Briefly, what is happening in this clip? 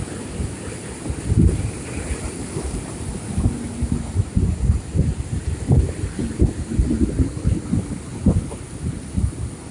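Wind buffeting the microphone in uneven low gusts, over a fainter wash of surf breaking on jetty rocks.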